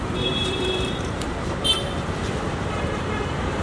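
Road traffic noise: a steady rumble of passing vehicles, with a short high-pitched tone in the first second and a sharp click about two seconds in.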